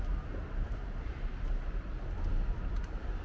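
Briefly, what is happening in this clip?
City street traffic.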